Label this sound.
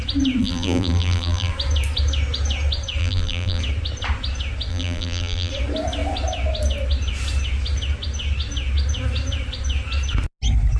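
chirping animal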